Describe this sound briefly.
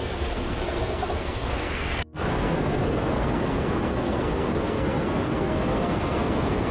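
Mountain river water rushing over boulders, a steady noise with no distinct events.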